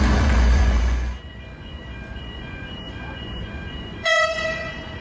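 A low rumble that cuts off suddenly a little over a second in, then a single short toot of the horn of a Hunter railcar (2700 class, set 2754/2704) about four seconds in, over faint steady high-pitched tones.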